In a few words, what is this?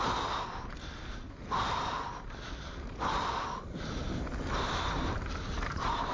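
breathing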